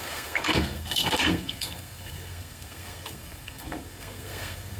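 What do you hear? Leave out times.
Sharp metal clicks and clatter of vise grips and a steel brake-shoe hold-down spring and retainer being worked onto the hold-down pin of a drum brake.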